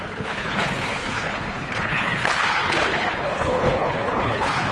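Ice hockey game in play: skates scraping the ice with a few sharp stick-and-puck knocks and thuds, and players shouting.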